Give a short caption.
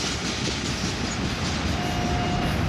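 Freight train of tank cars and gondola wagons passing close by: steel wheels clattering over rail joints in a fast, unbroken clickety-clack over a continuous rumble of the rolling train.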